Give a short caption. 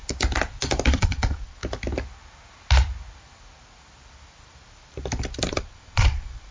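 Typing on a computer keyboard.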